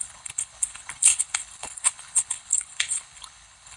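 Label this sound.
sachet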